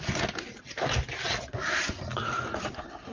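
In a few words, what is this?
paper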